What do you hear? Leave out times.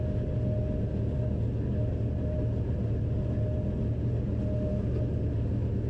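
Combine harvester's diesel engine running steadily, heard close to its exhaust on top of the machine.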